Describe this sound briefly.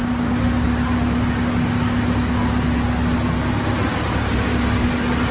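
Fire truck engine running steadily at the scene, a constant drone with a steady low hum.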